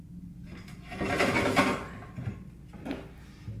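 An aluminum rocket-motor nozzle carrier with a rubber O-ring in its groove is pushed by hand into the motor case tube, rubbing and scraping as the ring squeezes in. The main push runs for about a second, followed by a few shorter shoves. This is a test fit with a single O-ring.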